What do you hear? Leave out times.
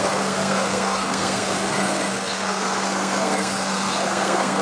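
Radio-controlled touring cars racing around the track: a steady wash of motor and tyre noise with faint high-pitched whines rising and falling as the cars accelerate and brake, over a constant low hum.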